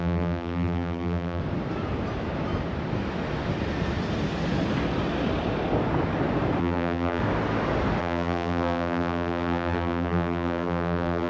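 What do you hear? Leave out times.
City road traffic: a steady rush of motor vehicles and road noise.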